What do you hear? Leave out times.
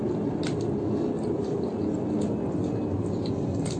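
People chewing and biting french fries during a speed-eating race, with a few soft clicks, over a steady low background noise.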